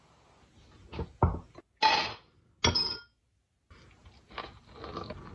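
Dry dog kibble poured into bowls in two short, loud bursts, after a few light clicks. Then a softer, steady pour of water from a kettle onto kibble in a glass bowl.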